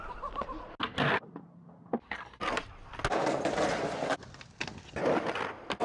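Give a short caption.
Skateboards rolling on stone and concrete paving, with the clacks of boards popped and landed, coming in short, abrupt sections.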